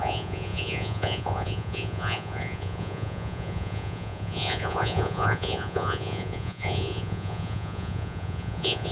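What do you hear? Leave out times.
A person whispering, reading aloud, with crisp hissing sibilants over a faint steady low hum.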